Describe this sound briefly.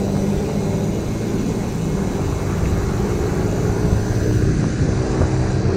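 Motor-vehicle traffic on the road.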